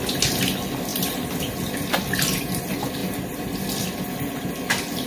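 Shower spray running steadily, water hissing and splashing in a tiled shower stall.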